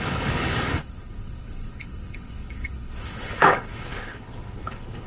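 Steady rushing noise of sea and wind that cuts off suddenly about a second in. Then a quiet small room with a few faint clicks and one sharp knock a little past halfway.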